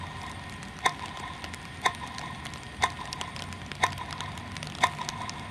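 A clock ticking steadily, one sharp tick a second, over a faint low hum.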